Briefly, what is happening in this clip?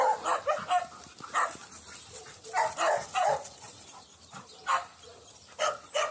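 Dogs barking repeatedly, in quick runs of short, sharp barks separated by brief pauses.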